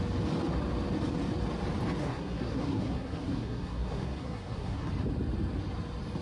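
Mumbai suburban electric local train running: a steady rumble and rattle with a constant faint hum.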